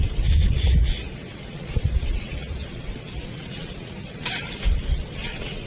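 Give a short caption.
Steady high-pitched hiss of insects in swamp vegetation.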